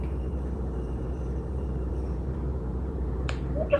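Steady low electrical hum with faint background noise on an open call line, broken by one sharp click about three and a half seconds in. A voice begins just before the end.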